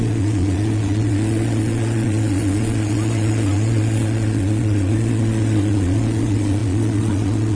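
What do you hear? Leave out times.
Motorboat engine running steadily at cruising speed: a loud, constant low drone that neither rises nor falls, over a hiss of rushing water and wind.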